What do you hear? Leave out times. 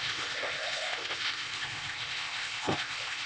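Steady sizzling from a pan of frying onions as handfuls of chopped amaranth greens are added.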